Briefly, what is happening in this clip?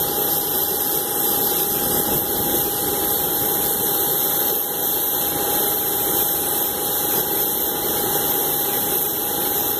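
Boeing 777-200's jet engines running at taxi power, a steady even rush with a constant whine and a thin high-pitched tone over it.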